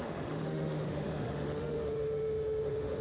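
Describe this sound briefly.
Honda CBR1000RR's inline-four engine, fitted with an aftermarket Toce exhaust, pulling away and accelerating.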